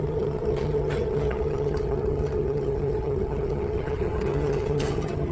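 Pacific Electric Hollywood Car streetcar running along the track: a steady whine over a low rumble, with a few sharp clicks, two of them close together about five seconds in.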